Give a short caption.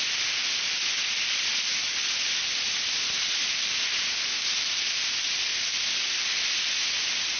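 Steady rain falling into an open stone courtyard, heard from under the surrounding arcade as an even, unbroken hiss.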